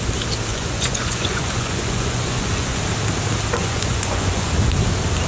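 Water heating in a large metal pan, starting to steam: a steady hiss with a few scattered faint pops and crackles.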